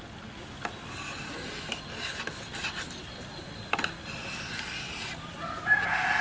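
A kitchen knife slicing fresh red chili peppers into strips on a wooden cutting board, the blade tapping the board about once a second. About five and a half seconds in, a drawn-out bird call over a second long is the loudest sound.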